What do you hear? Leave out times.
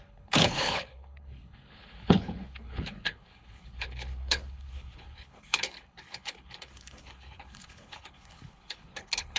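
Ratchet wrench working a bolt deep in a car's engine bay: a run of short, irregular ratcheting bursts.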